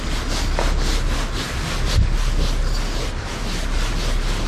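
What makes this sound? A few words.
fishing reel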